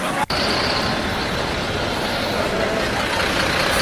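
Steady outdoor street din, mostly traffic noise with faint voices in it, broken by a brief drop-out about half a second in.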